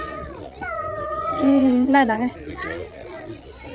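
Children's and adults' voices at close range, with one long, held call through the middle.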